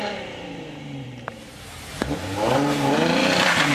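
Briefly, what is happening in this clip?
2011 Hyundai Genesis Coupe 3.8 R-spec's V6 through an aftermarket exhaust, revved again and again, the pitch climbing and dropping with each blip.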